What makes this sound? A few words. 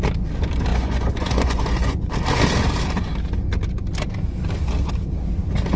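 paper packaging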